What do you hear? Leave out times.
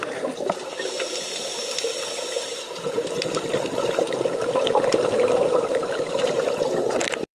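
Underwater sound.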